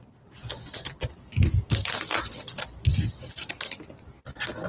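Basketball trading cards being handled and flipped through by hand: an irregular run of light clicks, slides and crinkles, with a few soft thumps.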